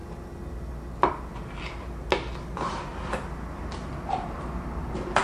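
Kitchen utensils and dishes being handled on a counter: a string of about eight light clicks and knocks, starting about a second in, at irregular spacing.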